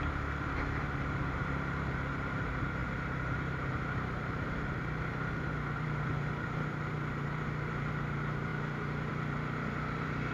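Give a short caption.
Sport motorcycle's engine running steadily under way in city traffic, heard from the rider's on-board camera with road and wind noise.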